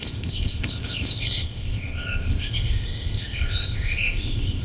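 Small birds chirping in scattered short calls over a low steady rumble.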